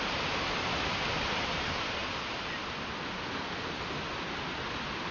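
Waterfall: a steady, even rushing hiss of falling water.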